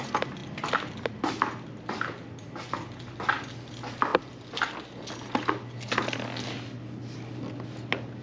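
Irregular light clicks and clatter of small hard objects being handled, over a steady low electrical hum.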